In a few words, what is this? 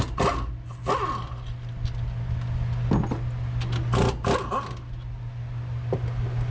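tools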